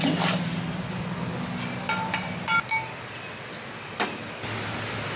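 Potting soil being scooped from a galvanized metal bucket into a ceramic pot: a few sharp ringing clinks, about two to three seconds in, as hard pieces knock together, then a single knock a little after four seconds. A low steady hum runs underneath and drops lower near the end.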